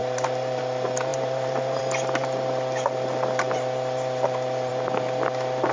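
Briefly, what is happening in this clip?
Snow brush sweeping snow off a car: a scatter of short scrapes and light knocks over a steady low hum.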